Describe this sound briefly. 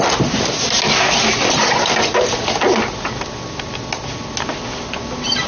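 Handling noise: clicks, knocks and rustles as the camcorder and an acoustic guitar are moved into position.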